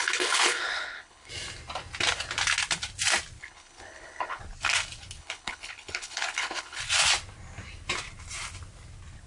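A tea bag's wrapper being torn open and crinkled by hand, in several short bursts of ripping and rustling.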